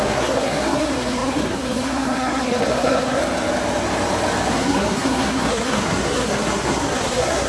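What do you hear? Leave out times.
National wheat thresher running while wheat is fed into it, together with the tractor engine beside it: a loud, steady mechanical drone with a constant low hum.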